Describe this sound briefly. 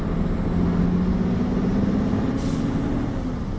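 Mercedes-Benz mixer truck's diesel engine pulling under load, heard from the cab.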